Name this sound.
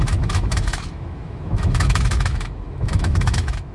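car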